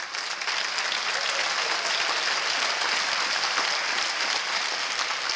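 Audience applauding: dense clapping from many people that builds over the first second, holds, and tapers off near the end.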